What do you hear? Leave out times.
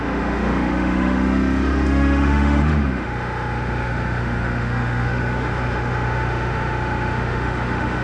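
BMW R1100R's air- and oil-cooled boxer twin engine, picked up by a microphone under the seat while riding.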